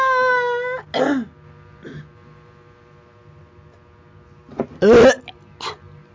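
A young man's exaggerated vocal noises right into the microphone: a long, wavering yell that cuts off about a second in, then short gagging, retching noises, the loudest a falling one about five seconds in.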